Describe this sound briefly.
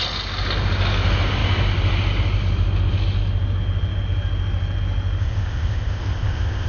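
Dump truck engine running steadily while the raised bed tips out crushed stone, the rock pouring and sliding out in a continuous rush.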